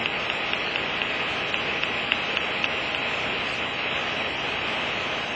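Steady hiss with faint light ticks scattered through it every half second or so: a stylus tapping keys on a tablet's touchscreen keyboard.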